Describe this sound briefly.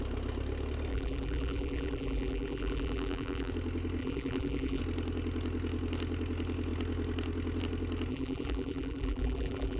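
Continental C-90 air-cooled flat-four engine and propeller of a clipped-wing Piper Cub running steadily at low power on the ground.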